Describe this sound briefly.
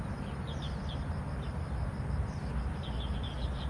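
Birds chirping, short high calls coming on and off throughout, over a steady low background rumble.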